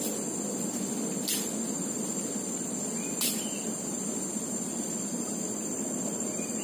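Insects, likely crickets, shrilling in one steady high-pitched tone, with a few sharp clicks, the clearest about one and a half and three and a half seconds in.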